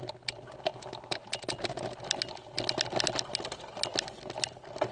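Mountain bike clattering down a rocky, loose trail: irregular sharp knocks and rattles from the bike over the stones, with a steady rumble of tyres on gravel underneath.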